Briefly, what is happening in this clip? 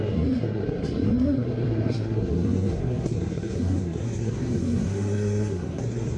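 Linhai 300cc ATV engine running while being ridden.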